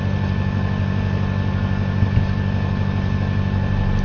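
A steady low hum with a thin, high, steady tone above it: a constant background drone in the recording. There is a small soft bump a little past two seconds in.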